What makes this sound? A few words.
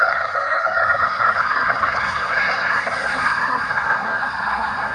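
siren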